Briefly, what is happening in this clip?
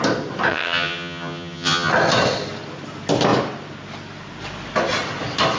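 Metal künefe pan clattering on the stove burner as it is handled.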